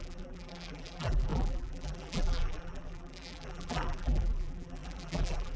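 Dull thuds of feet and hands landing on a floor mat during fast burpees, several impacts about a second apart as the body drops to a plank and jumps back up.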